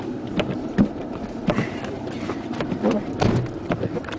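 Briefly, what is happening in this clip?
Four-wheel-drive car ploughing through deep snow, heard from inside the cabin: the engine works steadily under load over a constant rush of snow against the car, with frequent irregular knocks and thuds as packed snow strikes the front and underbody.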